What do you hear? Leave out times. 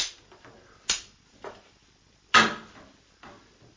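Red ratchet pipe cutter working on a plastic pipe.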